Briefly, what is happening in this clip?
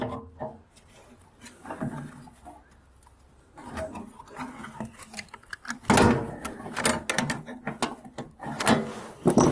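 An adjustable wrench working a nut off a bolt on an old Sears Craftsman welder's terminal: scattered metal clinks and scrapes, with a few sharp metallic knocks.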